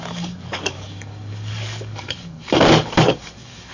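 Large stiff sheets of white card or paper being handled: a loud rustling sweep about three-quarters of the way through, then a sharp slap a moment later.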